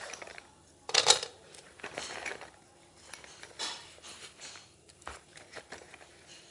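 Slate pencils crunching and clicking in short separate bursts, the loudest about a second in.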